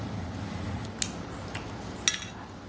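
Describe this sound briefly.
Hand eating from a stainless steel plate: roti being torn and food picked up.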